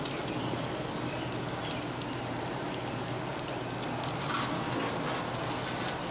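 Steady low rumble and hiss of background noise, with a few faint clicks and a sharper metallic knock near the end as a steel hotel pan is set down on the griddle top.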